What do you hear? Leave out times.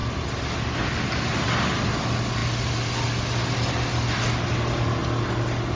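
Hall of quilting machines running: a steady low machine hum with scattered light clicks over it.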